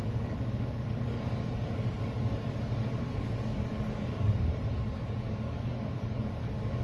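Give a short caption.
EXO commuter train running along the track, heard from inside a passenger coach: a steady rumble of wheels on rail with a low hum.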